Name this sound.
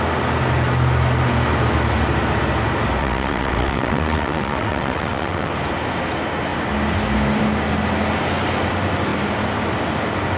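diesel engine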